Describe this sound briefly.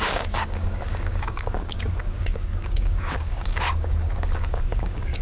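Close-miked eating of a durian mille crepe cake by hand: soft bites into the creamy layers with wet chewing and lip-smacking clicks. A steady low hum runs underneath.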